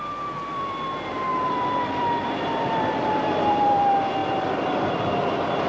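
Fiat G.91's Bristol Siddeley Orpheus turbojet running down after landing: a single whine falling steadily in pitch over several seconds, over a steady rushing hiss.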